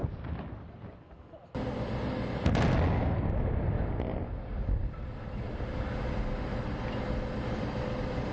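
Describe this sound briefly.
Explosive demolition of a concrete exhaust stack.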